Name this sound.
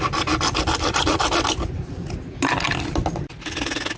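hacksaw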